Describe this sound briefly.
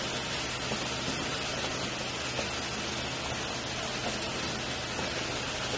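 Automatic bottle filling and capping line running: a steady hiss of machine noise over a low hum, with light clicks now and then.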